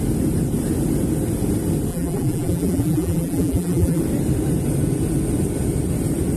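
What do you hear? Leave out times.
Jet airliner cabin noise heard inside the cabin at a window seat: a steady, loud, unbroken rush of engine and airflow noise, heaviest in the low range, with a faint high hiss above it.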